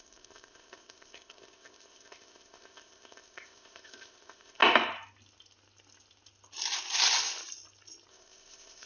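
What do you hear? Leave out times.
Fish broth simmering in a pan: a faint, steady bubbling hiss. It is broken by a few short, louder noises.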